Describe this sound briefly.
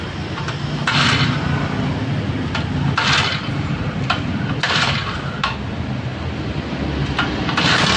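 Small four-stroke engine of a backpack power sprayer running, with a few short louder bursts.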